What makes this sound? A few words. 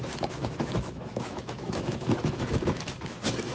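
cardboard box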